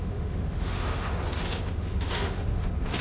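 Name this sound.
snow shovel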